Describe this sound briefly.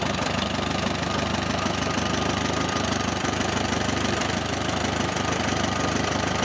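1936 Allis-Chalmers tractor's four-cylinder engine idling steadily.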